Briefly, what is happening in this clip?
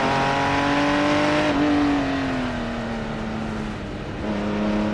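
Porsche 911 Reimagined by Singer's naturally aspirated 4.0-litre flat-six on a hard lap, heard from inside the cabin. The engine note climbs under acceleration and drops sharply at each gearchange, with two quick throttle blips on downshifts and a falling note under braking.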